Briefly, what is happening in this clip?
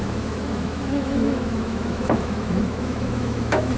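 Honeybees buzzing in a dense, wavering drone around hives being moved, over a steady low hum. A couple of sharp knocks come later on.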